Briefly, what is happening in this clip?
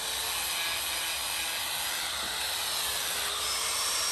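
Angle grinder running steadily and grinding metal on an electric hand planer, throwing sparks.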